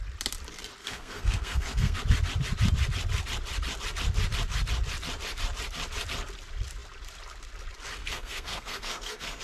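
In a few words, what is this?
hand saw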